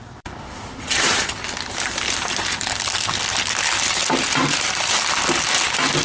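Clear plastic packaging bag crinkling as hands handle a replacement planer handle inside it, starting about half a second in, irregular and faint with a few sharper clicks.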